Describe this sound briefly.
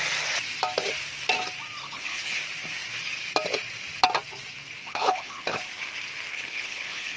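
Chicken and ginger sizzling in a metal wok while a metal spatula stirs and scrapes, clinking against the pan with a short ring on many strokes.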